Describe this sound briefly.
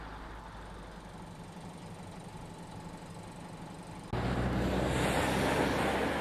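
Road traffic: a vehicle engine hums steadily.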